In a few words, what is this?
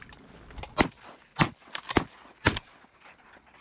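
shotgun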